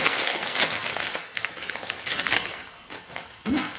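Potato chip bag being pulled open and crinkled in the hands: a dense crackling that is loudest at first and fades out over about three seconds.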